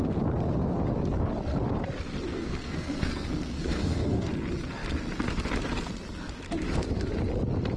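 Wind rushing over the microphone and tyres rolling on a dirt trail during a fast mountain-bike descent, with scattered clicks and rattles from the bike over rough ground.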